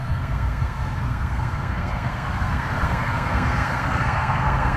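Loram RG-401 rail grinder train running along the track: a steady low diesel engine rumble under a rushing hiss from its grinding stones working the rail. The hiss grows louder a little past halfway as the train draws near.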